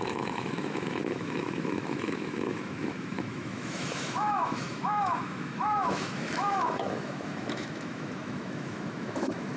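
Wood fire crackling in a small camp stove, with a couple of sharp pops late on. At first a thin stream of hot water trickles from a kettle into a cloth coffee filter. Midway, a bird gives four short rising-and-falling calls in quick succession.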